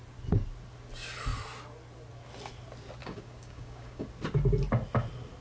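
Knocks and bumps of objects handled on a desk: one sharp knock about half a second in, then a cluster of small knocks and taps near the end, over a steady low electrical hum.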